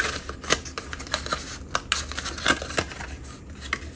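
Paper card being handled and unfolded: light rustling with scattered small clicks and taps, the loudest one near the end.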